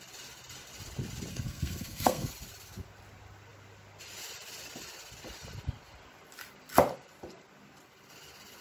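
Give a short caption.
A cleaver chopping bok choy stems on a wooden chopping block.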